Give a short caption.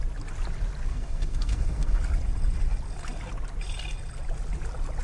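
Steady low rumble of wind and sea around a small boat drifting on open water, with faint lapping of water at the hull and a few small clicks.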